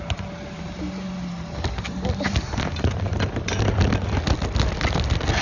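Metal shopping cart rolling over pavement with a rider in it, its wheels rumbling and the wire basket rattling and clicking. The rolling starts and grows louder about one and a half seconds in, after a low steady hum.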